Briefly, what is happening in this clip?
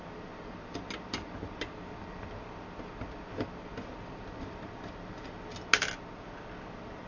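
Scattered small clicks and taps of a screwdriver backing out the screws that hold a power supply's cooling fan, and of the fan's plastic frame being handled.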